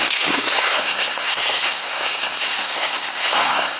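A hiker's footsteps through dry silver grass: irregular soft crunches and rustles of stems brushing past.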